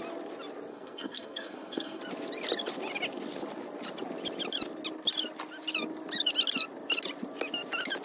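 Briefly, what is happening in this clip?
Irregular sharp clacks of a hand staple gun stapling a tarp down to a wooden frame, over faint high chirping.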